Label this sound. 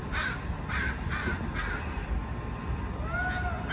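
bird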